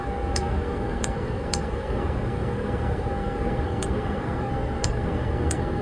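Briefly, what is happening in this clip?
Computer mouse clicking: about ten light, separate clicks at uneven intervals.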